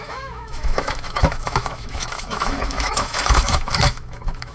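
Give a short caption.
Foil trading-card packs being torn open and crinkled by hand, in irregular bursts, with the cardboard box and cards rustling between them.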